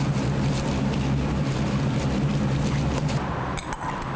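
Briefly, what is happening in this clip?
Wet rustling and squelching of hands tossing sliced chillies, chilli flakes and sesame seeds in a plastic tray, over a steady low mechanical hum.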